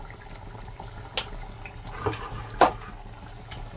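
Potato-and-flour dough pinwheels deep-frying in hot oil in a kadhai: a steady sizzle broken by a few sharp pops and crackles.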